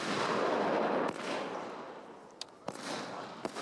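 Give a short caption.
Multi-shot fireworks battery (cake) firing in the open.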